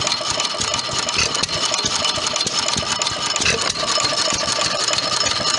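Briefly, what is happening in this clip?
Fairbanks-Morse Z headless hit-and-miss stationary engine running.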